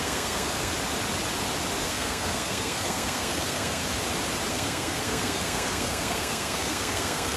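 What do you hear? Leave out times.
Kravice waterfalls' tufa cascades rushing, a steady, even noise of falling water.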